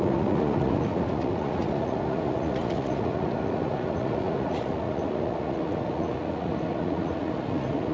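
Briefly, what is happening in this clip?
Cabin sound of a 2017 MCI J4500 coach pulling away from a stop.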